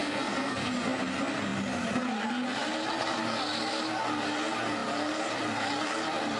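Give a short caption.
Heavy vehicle engines running under load in a tank-versus-tractor tug of war: a tracked armoured vehicle's engine and a tractor's, with crowd voices.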